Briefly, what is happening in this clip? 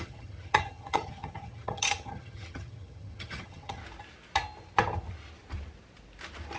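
Socket ratchet wrench clicking in short runs as the bolts holding a rear sprocket to a pit bike wheel hub are tightened a little more in turn, with metallic clinks as the socket is moved from bolt to bolt.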